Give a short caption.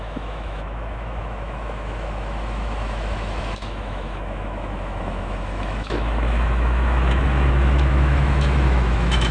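UAZ off-roader's engine running as it drives through slush and ruts on a snowy track, getting steadily louder as it approaches.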